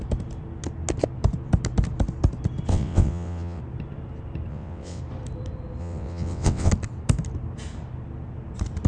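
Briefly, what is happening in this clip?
Computer keyboard typing in bursts of quick key clicks with short pauses between them, over a low steady hum.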